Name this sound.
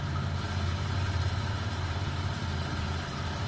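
mechanical hum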